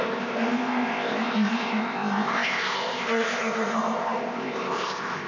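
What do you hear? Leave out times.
Four-cylinder Lightning 4 race cars running hard in a close pack on a short oval. Several engines rise and fall in pitch together as they lap, and the sound swells each time the cars pass.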